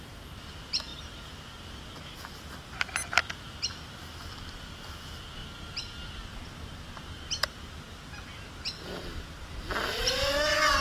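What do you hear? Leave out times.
Birds chirping now and then over a steady low rumble.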